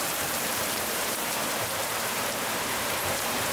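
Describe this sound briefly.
Hail and rain pelting down steadily on a wooden deck and a gas grill, a dense hiss of small impacts.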